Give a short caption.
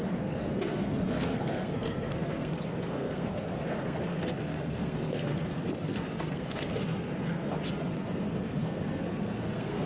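Airport concourse ambience: a steady low hum with indistinct voices in the background and scattered small clicks and knocks.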